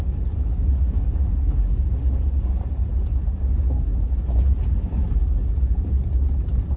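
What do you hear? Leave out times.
Steady low rumble of a vehicle driving on a gravel road, heard from inside the cabin: engine and tyre noise.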